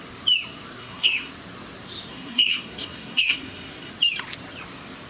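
Asian small-clawed otter calling with short, high-pitched chirps that fall in pitch, about six of them, repeated roughly once a second.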